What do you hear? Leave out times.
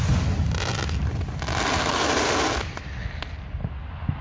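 Aerial fireworks display.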